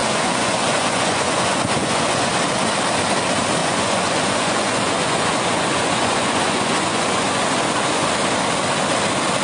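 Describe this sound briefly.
Water pouring over a reservoir's concrete spillway and rushing down the channel below it, a loud, steady, unbroken rush of noise.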